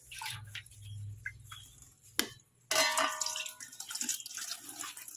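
A few knocks and a sharp click over a low hum, then water starts running suddenly about three seconds in and keeps running.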